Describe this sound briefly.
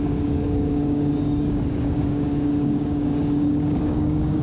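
Kawasaki Z800's inline-four engine through a Two Brothers aftermarket exhaust, heard over wind noise as the bike is ridden hard.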